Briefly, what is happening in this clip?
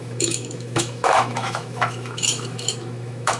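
Hard plastic clicking and rattling as the opened Nikon SB-900 flash body and its detached hot-shoe foot assembly are handled: about a dozen scattered clicks and short scrapes.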